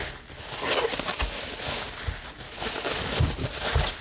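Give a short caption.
Plastic bubble wrap rustling and crinkling as hands unwrap a package, with many sharp crackles.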